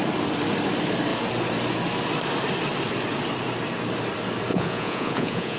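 2008 Toyota Tacoma pickup idling, a steady low hum under a hiss, with a few sharp clicks, the loudest about three-quarters of the way through.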